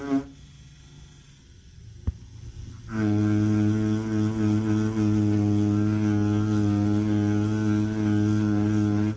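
Ez Dagger V2 short pen rotary tattoo machine running with a steady hum. It stops less than half a second in, a single click sounds about two seconds in, and the machine starts again a second later at a lower pitch, running for about six seconds before stopping.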